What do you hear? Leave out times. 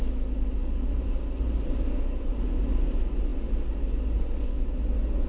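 Mitsubishi Triton HDX pickup driving, heard from inside the cabin: a steady low rumble of engine and road noise with a faint engine hum.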